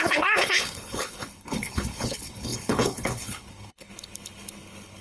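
Raw octopus being scrubbed with salt in a stainless steel sink: irregular wet squelching and scraping. It opens with a short wavering vocal sound, and it stops at a cut near four seconds, leaving only faint ticks.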